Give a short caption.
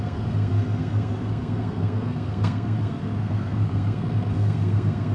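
Steady low mechanical hum from a running motor or fan.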